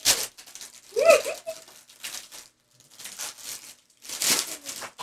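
Plastic-foil trading card pack wrappers crinkling and tearing as gloved hands open and handle them, in about five short bursts.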